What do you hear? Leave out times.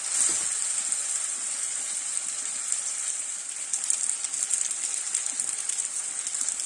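Spaghetti and diced pancetta sizzling in a hot frying pan as a ladle of starchy pasta water is poured in and the pasta is stirred with a wooden spoon.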